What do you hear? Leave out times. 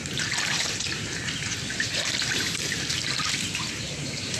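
Domestic ducks dabbling with their bills in shallow water, making faint dribbling and dripping sounds and small splashes, with occasional quiet duck calls.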